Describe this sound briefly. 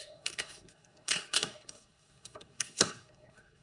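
Plastic set squares being picked up and laid on the drawing paper: a handful of sharp clicks and taps.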